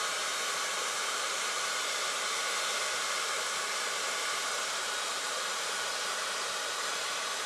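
Handheld hair dryer running steadily on hot air: an even hiss of rushing air with a faint steady motor whine.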